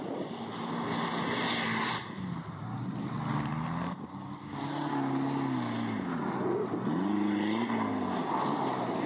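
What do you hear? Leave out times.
Off-road 4x4 engines revving up and down again and again as the vehicles climb and drop over a dirt course, the pitch rising and falling in repeated swells.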